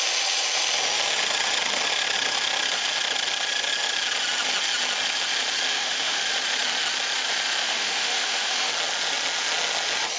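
Yard Force cordless mini chainsaw running at full speed and cutting steadily through an oak log: an even, unbroken cutting noise with a faint steady high tone from the motor and chain.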